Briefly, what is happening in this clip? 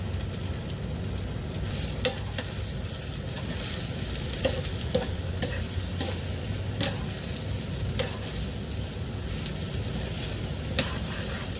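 Pad thai frying in a pan.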